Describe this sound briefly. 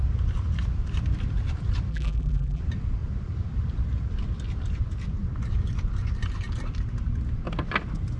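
A raccoon crunching and chewing dry food at a wooden feeding table.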